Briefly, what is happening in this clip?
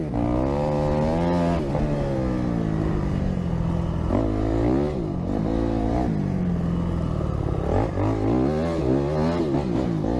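Honda CRF250X dirt bike's single-cylinder four-stroke engine revving up and down over and over as the rider works the throttle through the snow.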